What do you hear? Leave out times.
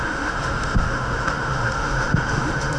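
Underwater sound heard through a camera's waterproof housing: a steady hum with scattered sharp clicks and knocks.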